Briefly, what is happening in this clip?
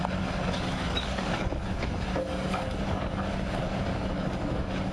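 Heavy excavator diesel engines running steadily under load, with the rapid hammering of a hydraulic breaker on rock. A few sharp knocks of rock against the steel bucket and dump-truck bed.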